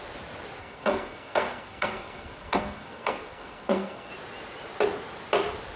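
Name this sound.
tool strikes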